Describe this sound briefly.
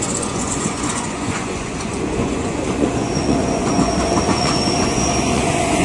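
Passenger train cars rolling past close by, their wheels clattering on the rails with brief high-pitched squeals.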